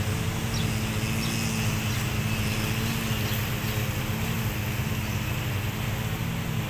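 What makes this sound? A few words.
outdoor ambience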